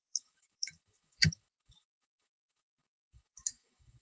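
Four faint computer keyboard keystrokes, spaced irregularly, the third the loudest.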